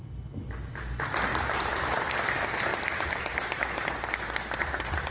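Audience applauding: clapping starts about half a second in, quickly swells and then holds steady.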